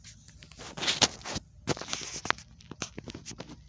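Bursts of rustling and scraping, loudest about a second in, followed by several sharp clicks.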